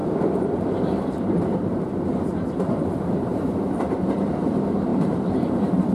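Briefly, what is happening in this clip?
Keisei Oshiage Line train running at speed, heard from inside the car: a steady rumble of wheels on rail with a few sharp clicks.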